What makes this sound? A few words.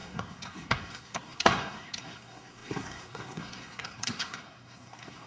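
handling noise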